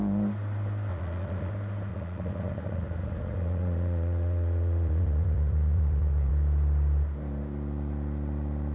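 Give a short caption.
Car engine pulling through the gears.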